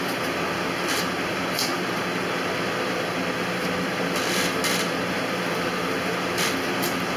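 Knife scraping and cutting at the skin of a prickly pear cactus pad on a plastic cutting board: a few short scratchy scrapes, with a sharp click about one and a half seconds in and a longer scrape near the middle. Under it, a steady hum of room noise.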